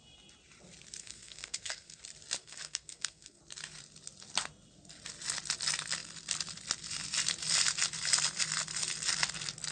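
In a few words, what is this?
piping bag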